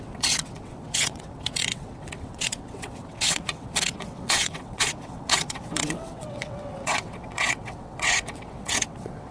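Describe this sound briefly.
Hand ratchet wrench clicking in short, irregular strokes as the timing gear cover bolts on a Volvo D13 diesel are run down, snugged only until the flange touches the cover and not yet torqued.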